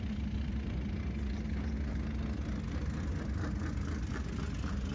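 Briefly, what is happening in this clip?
Race cars' engines running hard around the oval, loud and continuous, the pitch rising and falling as the cars accelerate and pass.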